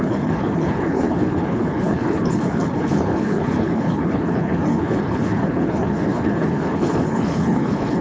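Steady cabin noise of a jet airliner in cruising flight: an even, low rumble of engines and airflow heard from inside the fuselage, with no change in level.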